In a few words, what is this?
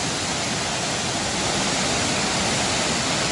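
floodwater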